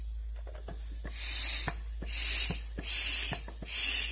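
Hand pump inflating a balloon: four hissing strokes of air, about one a second, starting about a second in.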